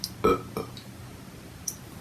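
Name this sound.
burp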